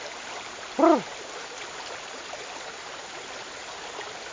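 Steady rush of a shallow stream flowing over rocks, with one short pitched sound that falls in pitch about a second in.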